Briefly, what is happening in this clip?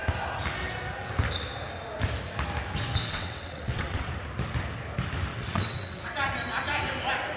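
A basketball bouncing on a hardwood gym court, with repeated sharp knocks and players' indistinct shouts and chatter echoing through a large hall.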